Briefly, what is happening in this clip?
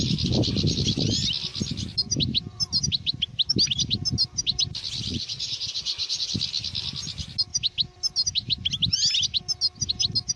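European goldfinch singing.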